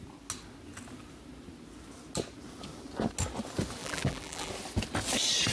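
Hiking boots stepping on a rocky dirt trail: scattered crunches and clicks of footfalls on stones, with a brief rustle about five and a half seconds in.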